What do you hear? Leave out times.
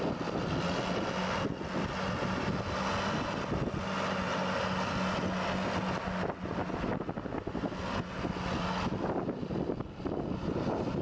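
2007 John Deere 6603 tractor's diesel engine running as the tractor drives and turns.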